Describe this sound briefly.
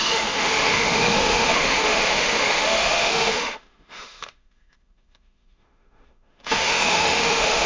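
Cordless Milwaukee drill turning a 2-1/8-inch Milwaukee Hole Dozer hole saw as it cuts into wood.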